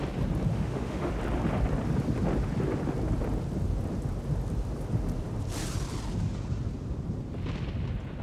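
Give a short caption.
Heavy rain pouring down, with thunder rumbling throughout.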